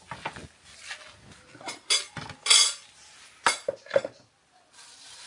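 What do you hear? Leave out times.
Kitchenware being handled.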